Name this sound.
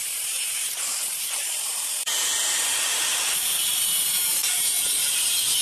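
angle grinder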